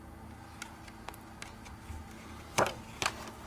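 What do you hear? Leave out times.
Plastic opening picks clicking and scraping against the edge of an Essential Phone PH-1 as they are worked around the frame to cut the screen adhesive. Irregular sharp clicks.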